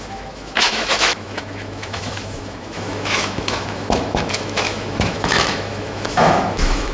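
Loaves being handled on a wooden baker's peel: scattered knocks, taps and rustles, the loudest knocks bunched about two-thirds of the way through, over a steady low hum.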